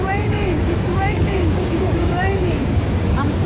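Steady roar of a waterfall and its rushing river, with people's voices calling out over it again and again.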